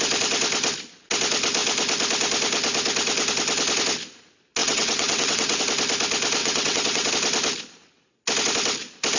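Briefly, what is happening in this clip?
Browning belt-fed machine gun firing in bursts of rapid automatic fire.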